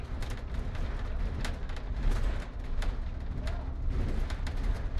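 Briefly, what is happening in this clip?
Ride noise inside a moving double-decker bus: a steady low engine and road rumble with an even engine hum.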